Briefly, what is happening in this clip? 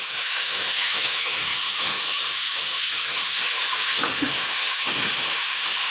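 Food sizzling in hot oil in a pan on a gas stove, a steady hiss.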